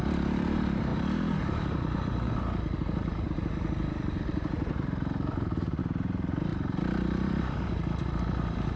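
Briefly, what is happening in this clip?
Dirt bike engine running hard, its pitch rising and falling as the throttle opens and closes, with clattering knocks from the bike throughout.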